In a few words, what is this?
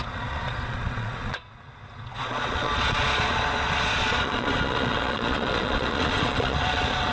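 RC truck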